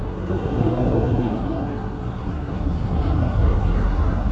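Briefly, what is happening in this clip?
Emergency vehicle siren in a fast yelp.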